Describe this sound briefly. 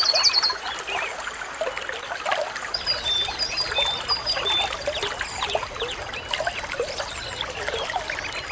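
Small songbirds calling over a steady rush of running water: sharp high whistles sliding downward, quick series of chips and buzzy trills.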